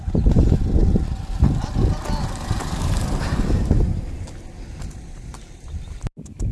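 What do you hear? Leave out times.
Wind buffeting and handling noise on a handheld microphone: irregular low thumps and rumble.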